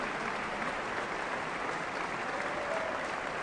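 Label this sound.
audience applause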